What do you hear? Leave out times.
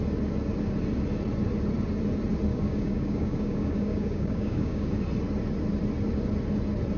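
Steady engine and road rumble of a car driving, as picked up by a dashcam, with a constant low hum.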